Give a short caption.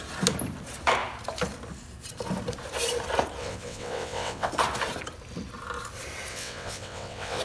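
Hands handling plastic parts under a car's hood: irregular clicks, knocks and rubbing as the coolant overflow hose and level-sensor connector are unclipped and the plastic coolant expansion tank is moved aside.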